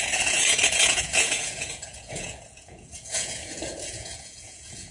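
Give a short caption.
Pieces of gold-coloured silver jewellery (chains, bangles and pendants) jingling and clinking against each other as they are handled and lifted, in uneven spells with quieter pauses between.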